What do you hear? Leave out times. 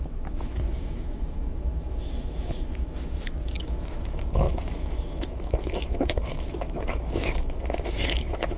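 Close-miked biting and chewing of a pepperoni pizza slice: the crust crunching in a run of many short, crisp clicks.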